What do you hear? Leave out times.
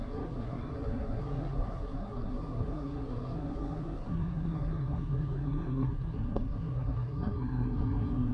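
2024 Triumph Street Triple RS's 765 cc inline-three engine running through a Zard titanium exhaust while riding.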